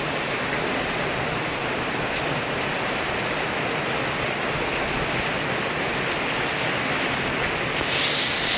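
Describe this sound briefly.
Heavy rain pouring down in a thunderstorm, a steady hiss.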